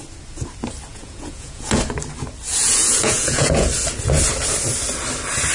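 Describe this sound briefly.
Unboxing handling noise: cardboard stress-ball boxes and their packaging rustling, crinkling and tearing, with scattered small knocks.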